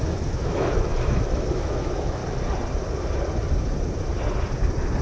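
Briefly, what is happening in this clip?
Jet noise from a Boeing 767's twin turbofan engines as the airliner passes low on final approach and flares to land: a steady rush over a deep rumble.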